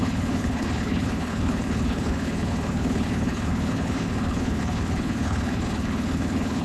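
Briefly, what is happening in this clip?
Belt-driven electric meat grinder running steadily as meat is fed through it: a constant motor-and-belt drone with steady low tones.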